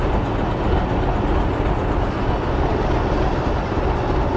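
Steady low rumble of a diesel locomotive on a railway turntable as the turntable is pushed round by hand. A short sharp click comes near the end.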